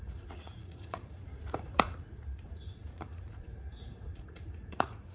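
A few scattered sharp clicks and knocks from a spin mop's handle and plastic mop head being handled. The loudest comes a little under two seconds in.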